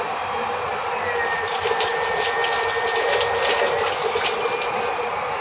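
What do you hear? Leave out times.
STEC 12-volt 180-watt DC water pump running with a steady whir. A high whine over it dips and rises slowly as the pump's power draw goes up and down, with bursts of crackly noise now and then.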